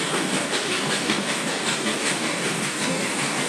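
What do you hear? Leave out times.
Narrow gauge steam train under way, heard from aboard: a steady rush of wheels clattering on the rails mixed with steam hiss.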